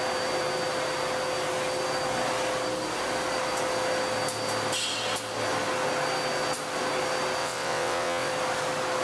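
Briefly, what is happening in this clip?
Steady mechanical whir with a constant hum and a faint high tone, unchanged in level throughout.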